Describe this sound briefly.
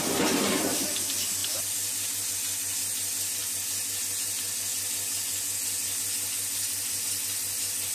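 Melasty portable milking machine running steadily: its electric dry vane vacuum pump hums while milk and air hiss through the hoses into the stainless-steel bucket.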